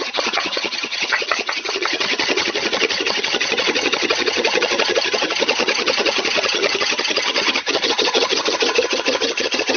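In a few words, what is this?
English wheel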